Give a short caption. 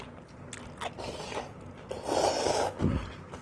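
People eating cold bean-broth noodles. There is slurping of noodles and broth with chewing, and small clicks of chopsticks against stainless steel bowls throughout. A few longer slurps stand out.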